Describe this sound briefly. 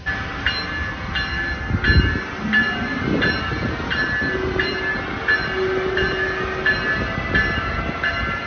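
Amtrak train with an ACS-64 electric locomotive passing.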